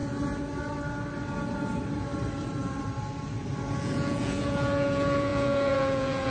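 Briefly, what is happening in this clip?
Freight train passing close by: a steady low rumble of wagon wheels on the rails, with a held, slightly wavering pitched drone over it.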